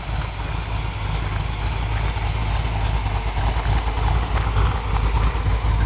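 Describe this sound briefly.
1964 Corvette Sting Ray's 365 hp 327 V8 idling with an uneven, lumpy beat, growing slightly louder.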